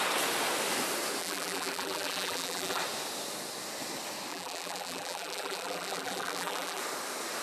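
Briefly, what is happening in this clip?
Ocean surf breaking and washing up the shore, with wind buffeting the microphone.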